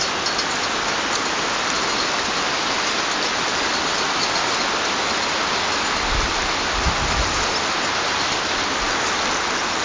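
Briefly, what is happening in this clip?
Shallow river running over a gravel and cobble bed: a steady rushing hiss of water through the riffles.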